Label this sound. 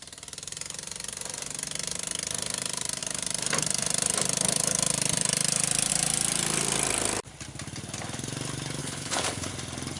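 motorcycle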